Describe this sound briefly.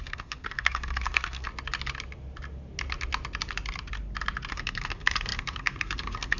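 Continuous typing on a Drop x OLKB Preonic ortholinear mechanical keyboard with Kailh linear switches in a machined aluminium case. Keystrokes come in a fast, irregular clatter, broken by a few brief pauses.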